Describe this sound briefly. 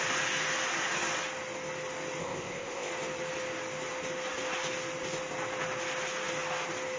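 Pet grooming blow dryer running through its corrugated hose, blowing out a long-haired cat's coat.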